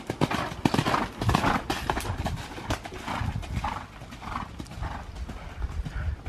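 Hoofbeats of a horse cantering on the damp dirt footing of an arena, an uneven run of thuds.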